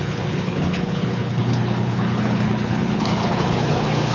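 Fire engine's motor running steadily, a constant low drone that grows louder toward the end.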